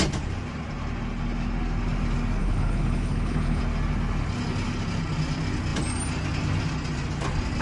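Case 580 Super M backhoe's four-cylinder diesel engine running steadily, heard from inside the cab, with a few sharp clicks, one near the start and a couple near the end.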